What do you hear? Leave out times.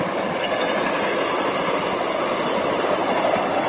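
Passenger train running past on the rails: a steady rush of wheel and rail noise.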